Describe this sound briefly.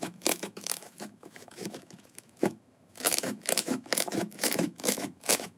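Slime squeezed and stretched by hand.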